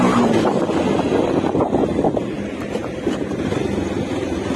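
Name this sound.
motorcycle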